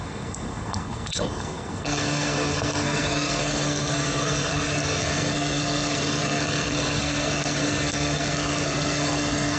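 A few light clicks and one sharp click, then a steady low hum begins about two seconds in and runs on evenly.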